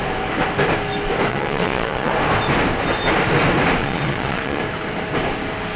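Running sound of a JR Central 313 series electric train heard inside motor car MoHa 313-5308 on the move: a steady rumble of wheels on rail, with faint steady tones and a click about once a second from rail joints.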